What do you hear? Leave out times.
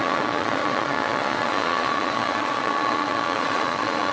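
Massey Ferguson tractor engine running steadily as it hauls a USA Equipment 2500 CF push-off trailer unloading maize silage.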